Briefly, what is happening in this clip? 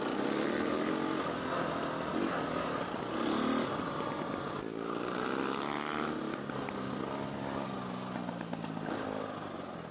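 Dirt bike engines running close up.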